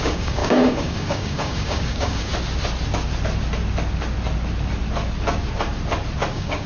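Grooming brush rubbing and scratching through a schnauzer's matted coat in repeated short strokes, brushing out mats, with one louder stroke about half a second in.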